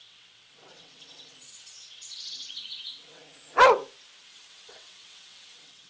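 A dog barks once, a single short, loud bark about four seconds in. Birds chirp faintly in the seconds before it.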